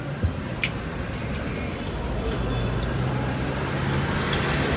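Street traffic noise: a steady low rumble of passing cars and buses. A couple of sharp clicks sound in the first second, and a steady low engine hum joins in about halfway through.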